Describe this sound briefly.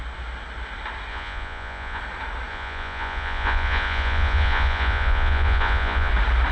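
Milan tram running past on street track. Its deep rumble grows as it approaches and is loudest as it passes close, with a few sharp clicks from the wheels on the rails.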